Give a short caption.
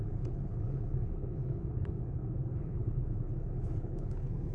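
Steady low rumble of a car heard from inside the cabin: engine and road noise while riding.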